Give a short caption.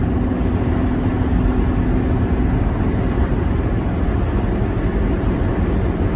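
Range Rover cruising at highway speed, heard from inside the cabin: a steady drone of engine and road noise.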